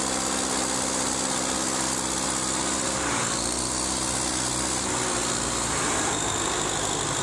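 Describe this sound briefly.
Caterpillar 944A wheel loader's diesel engine running under work.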